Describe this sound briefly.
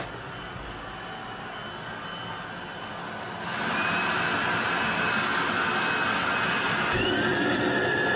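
Tineco Pure One S11 cordless vacuum motor running in handheld form, changing speed several times.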